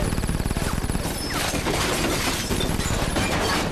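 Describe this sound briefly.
Rapid bursts of automatic gunfire from a film shootout, mixed with glass shattering.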